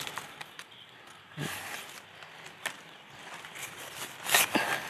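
Scattered knocks, clicks and rustles from handling and movement. A dull thud comes about one and a half seconds in, and a louder rustling burst comes near the end.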